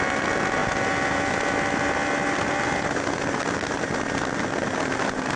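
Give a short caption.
Honda VFR's V4 engine running at speed.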